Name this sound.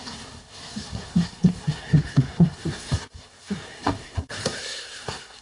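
door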